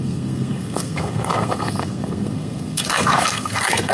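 Water splashing and sloshing in a plastic bucket as a hand swishes a plastic toy through it, starting about three seconds in. A few faint clicks come before it.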